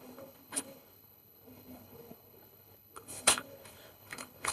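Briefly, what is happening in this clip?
Cosmetic product packaging being opened by hand.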